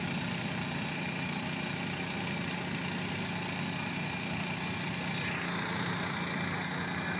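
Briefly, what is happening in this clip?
Bolens garden tractor engine running steadily as the tractor floats and drives through a pond on oversized mud tires.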